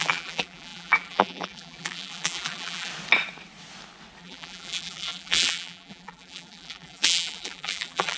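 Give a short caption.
Dry sticks being snapped by hand for kindling.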